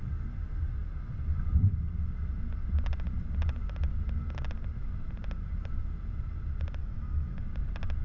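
Jeep Wrangler TJ running at low speed on a dirt trail, a steady low rumble of engine and drivetrain heard through the vehicle-mounted camera. From about a third of the way in there are repeated sharp clicks and rattles.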